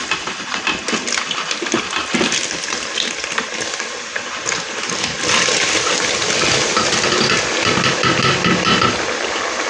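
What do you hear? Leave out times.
Chin chin dough pieces tipped from a tray into hot vegetable oil.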